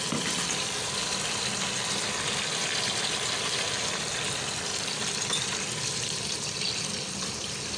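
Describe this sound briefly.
Hot oil sizzling in an aluminium pot as chopped tomatoes and green chillies are added to fried cumin and onion and stirred with a wooden spatula.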